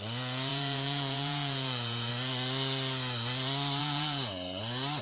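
Poulan Pro PR5020 two-stroke chainsaw held at full throttle while cutting through a log, its pitch sagging a little under load. About four and a half seconds in the throttle is let off, blipped once, and the engine drops back toward idle.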